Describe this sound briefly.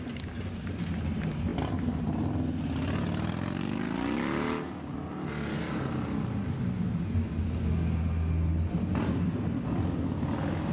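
Motorcycle engine running and revving during stunt riding. The revs rise and fall.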